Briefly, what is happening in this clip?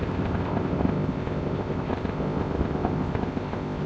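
A Double E 561 remote-control toy excavator working, its small motors and gears moving the boom and bucket over a steady low drone.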